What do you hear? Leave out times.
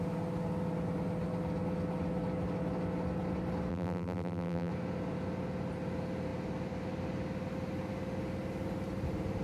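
Two front-loading washing machines, an AEG Öko-Lavamat and a Whirlpool FSCR70420, running together on rinse-and-spin cycles. Their motors give a steady whine of several tones over a low hum, creeping slowly upward in pitch.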